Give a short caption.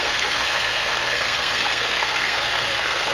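Water pouring steadily in an aquaponics system, a tank that has filled to the top spilling over.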